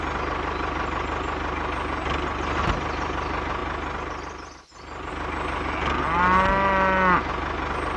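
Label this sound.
tractor engine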